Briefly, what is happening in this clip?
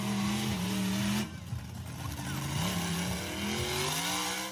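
Monster truck engine revving hard.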